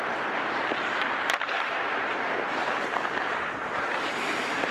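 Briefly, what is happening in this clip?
Ice-hockey skate blades scraping and carving the ice, with goalie gear rubbing close by: a steady, scratchy hiss.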